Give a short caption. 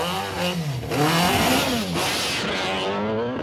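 Ford Escort Mk2 rally cars at full throttle on a stage. First one engine revving hard, its note rising and falling several times through a corner.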